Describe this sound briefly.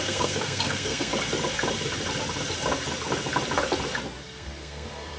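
Hookah water bowl bubbling steadily as smoke is drawn through the hose.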